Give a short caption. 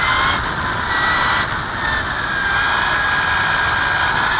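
Castle 1717 brushless motor in a Traxxas Slash 4x4 RC car whining at high speed on 6S power, heard from a camera mounted on the car, over loud tire and road noise.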